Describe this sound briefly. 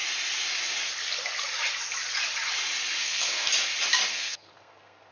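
Kitchen tap running into the sink as dishes are washed: a steady rush of water with a few light clinks.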